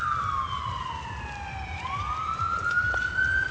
Underpass beneath ring road, Headington, Oxford, UK - Going under the ring road around Oxford
This is the sound of the underpass which travels beneath the busy ring road around Oxford. The underpass is favoured by cyclists who cannot safely cross the insanely busy A road above, and by pedestrians. You can hear the parallel stacks of traffic; the heavy cars and lorries above and the delicate bicycle pings and rattles below. You can also hear the recorder bouncing a bit on me as I walked, and the unsatisfactory clicks of my holding the little Naiant X-X microphones I used in my little woolly mittens. Must make a better/quieter rig for those.